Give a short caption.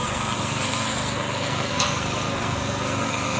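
A small engine running steadily, giving a constant droning hum.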